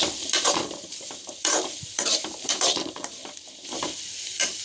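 Chickpeas being stirred in a steel pan, the spoon scraping and knocking against the metal about six times over a low sizzle of frying, the sharpest knock near the end.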